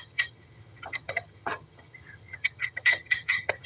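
A metal screwdriver turning a small screw in a plastic toy train tender, giving irregular small clicks and scrapes in clusters as the tip works in the screw head.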